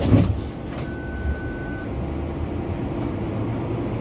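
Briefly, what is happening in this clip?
Bombardier TTC streetcar heard from inside: a steady rumble and hum of the rail car.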